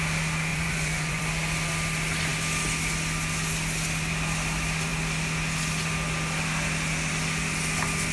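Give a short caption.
S8 S468JP automatic edge banding machine running with a steady motor hum while a panel travels along its conveyor track. A few sharp clicks come from the machine along the way.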